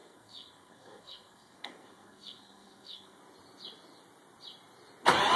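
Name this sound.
car engine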